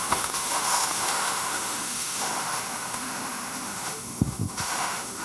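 Halved French bread roll sizzling in melted butter in a hot frying pan as it is laid in and pressed down by hand. The sizzle starts suddenly and holds steady, with one brief low thump a little after the middle.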